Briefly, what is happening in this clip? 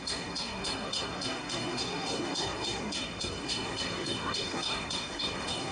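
Burlington Northern freight train rolling slowly through a grade crossing.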